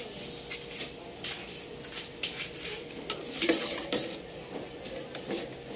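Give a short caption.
A metal ladle stirring pork chunks in a metal pot of simmering broth, scraping and clinking irregularly against the pot.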